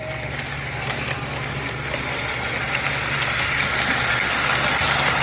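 Model train cars rolling on sectional track, a steady wheel rattle growing louder as the cars come near the camera, with a few sharp clicks near the end as wheels cross the track joints and the switch.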